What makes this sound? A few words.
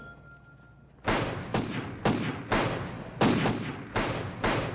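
gunshot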